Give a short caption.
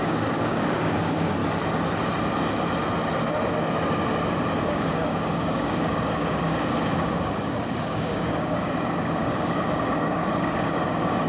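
Big-rig diesel engines running steadily as the trucks move off.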